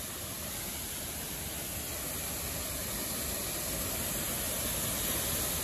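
Steady rush of falling water from a tall waterfall, an even noise that grows a little louder over the few seconds.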